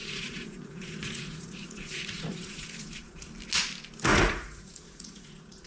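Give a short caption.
Irregular handling noises from balloons and craft materials being worked by hand: rustling, rubbing and light taps.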